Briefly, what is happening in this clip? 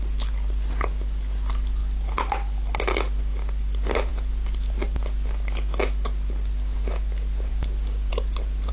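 Close-miked biting and slow chewing of crunchy pieces of edible clay coated in a wet clay paste: scattered sharp crunches and moist mouth clicks, over a steady low hum.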